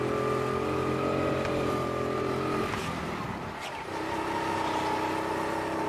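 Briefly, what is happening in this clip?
Go-kart engine running at speed, heard from on board the kart.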